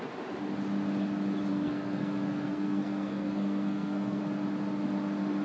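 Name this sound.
ship horn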